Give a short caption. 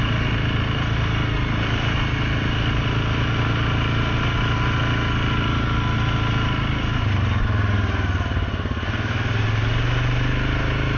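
Suzuki KingQuad 750 ATV's single-cylinder engine running at a steady trail cruise.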